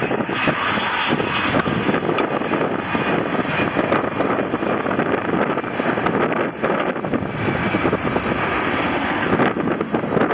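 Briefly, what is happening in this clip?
Airbus A320-214's twin CFM56-5B turbofans spooling up to takeoff thrust.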